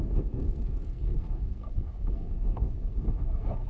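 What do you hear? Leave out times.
Wind buffeting the microphone in a steady low rumble, with a few faint clicks.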